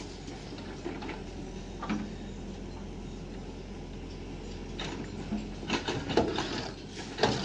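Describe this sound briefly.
Heavy construction machinery running steadily.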